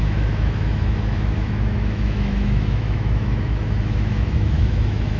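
Jet airliner flying overhead: a steady, even engine rumble with a faint hiss above it.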